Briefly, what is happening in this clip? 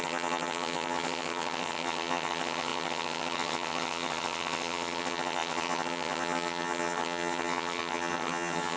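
Two-head high-speed tubular embroidery machine stitching, its needles clattering in a steady, rapid, even rhythm with a steady whine running under it.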